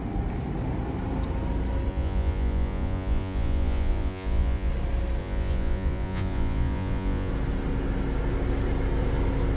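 Subaru Pleo kei car's 660 cc four-cylinder engine idling steadily: a continuous low hum.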